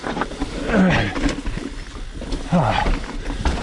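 A mountain biker grunting twice with effort, about a second in and just before three seconds, each a short vocal sound falling in pitch, over the low rumble and knocks of the bike rolling down rough trail.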